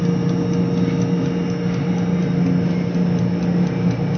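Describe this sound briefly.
Air fryer running: its fan motor gives a steady hum, with the light ticking of its clockwork timer over it.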